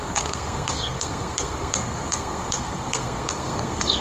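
Small plastic Pokémon figurines knocked together in the hands, giving about ten sharp clacks a little under three a second that stop near the end.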